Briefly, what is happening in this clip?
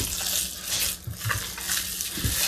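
A gloved hand kneading cold ground pork mixed with seasoning and beer in a stainless steel pot: the meat squishing irregularly under the hand.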